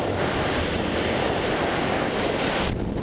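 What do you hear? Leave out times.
Freefall airflow blasting across a helmet-mounted action camera's microphone: a loud, steady rush of wind noise.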